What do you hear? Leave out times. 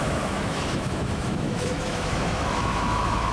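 Diesel engines of semi-trailer trucks running as they drive slowly past, with tyre and road noise.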